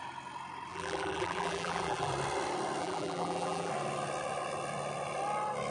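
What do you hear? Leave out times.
Sonalika tractor's diesel engine running under load as it drives a rotavator through wet stubble soil. The engine note rises and falls, and the sound breaks off abruptly several times.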